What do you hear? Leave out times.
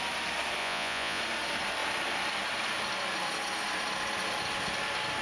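Engine and hydraulic drive of a self-propelled Sea-Lift hydraulic boat trailer running steadily under the load of a 50-foot motor yacht, a dense even noise with a faint high whine.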